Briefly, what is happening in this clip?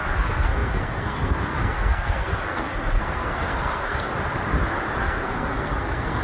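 Gusty wind buffeting the microphone over a steady low vehicle rumble from a Subaru Crosstrek crawling slowly along a rutted dirt track.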